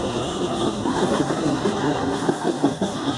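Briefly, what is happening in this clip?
Long freight train of open-top wagons rolling past on the track.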